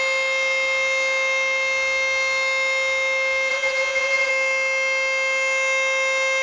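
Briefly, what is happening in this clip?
ACA Screamer S-2 electromechanical warning siren sounding a full alert: one loud, steady siren tone held at a constant pitch.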